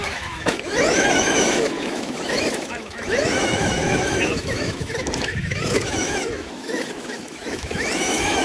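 Traxxas X-Maxx RC monster truck's brushless electric motor whining as it is throttled up and eased off three times, each time rising and then falling in pitch, with tyres scrabbling through loose dirt. A sharp knock about half a second in comes as the truck lands from a jump.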